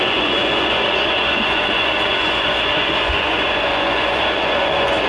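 HO scale model freight train of refrigerated boxcars rolling along the track, a steady, even rolling noise of the cars' wheels on the rails.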